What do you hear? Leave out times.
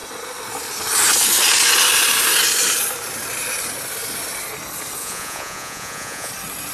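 Compressed-air siphon spray gun hissing as it blasts cleaning solvent onto CVT transmission parts to wash out the sludge. It comes in loud bursts.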